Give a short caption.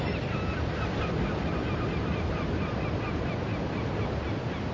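Ocean surf: waves breaking and washing up a sandy beach, a steady rush of water.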